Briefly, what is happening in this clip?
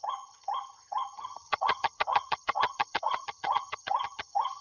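White-breasted waterhen (ruak-ruak) calls played through a small lure loudspeaker.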